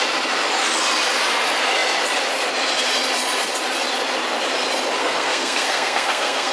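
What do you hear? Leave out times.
Intermodal freight train of double-stacked container well cars and trailer flatcars passing close by at speed: a steady loud rumble and rattle of cars, with wheels clicking over rail joints and faint high wheel squeals.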